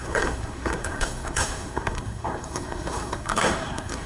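Snap-on lid of a rack's horizontal cable manager being pressed onto its fingers: several sharp clicks and knocks as it seats, the loudest near the end.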